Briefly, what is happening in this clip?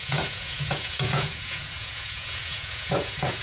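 Chicken and mixed vegetables sizzling in a hot wok, with a wooden spatula scraping and knocking against the pan as they are stirred.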